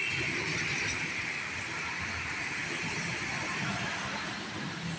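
Traffic noise: a steady rush of passing vehicles, with a low rumble underneath.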